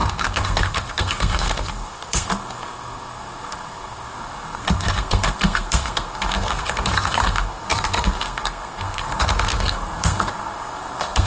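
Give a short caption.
Typing on a computer keyboard: quick runs of keystrokes.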